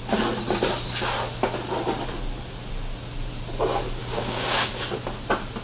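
Hands handling a computer monitor's plastic casing: scattered rustling and scraping, with a light click near the end, over a steady low hum.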